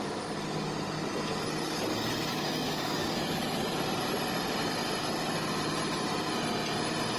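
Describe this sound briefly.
Diesel engine of a heavy Ashok Leyland 4x4 borewell rig truck running under load on a sandy off-road track.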